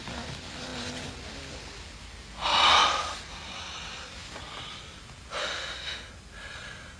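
A person's heavy breaths: a loud one about three seconds in and a softer one near six seconds, over a low steady hum.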